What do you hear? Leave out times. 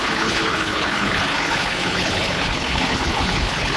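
Engine of a small tarp-covered dump truck running steadily as the truck drives slowly along a dirt track, a continuous rumble.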